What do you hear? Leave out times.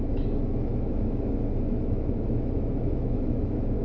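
Steady machine drone with a hiss on top, unchanging throughout.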